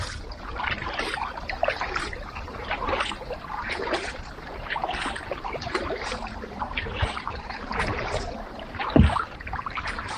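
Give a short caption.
TNP Wolverine carbon kayak paddle stroking through lake water.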